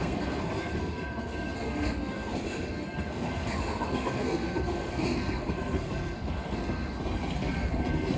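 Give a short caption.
Freight cars of a fast-moving manifest train rolling past: a steady rumble of steel wheels on rail, with clicking as the wheels cross rail joints and a thin steady high whine.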